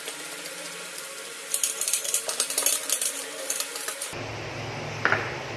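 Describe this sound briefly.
Bristle brush scrubbing dust off a desktop power supply's circuit board and metal case.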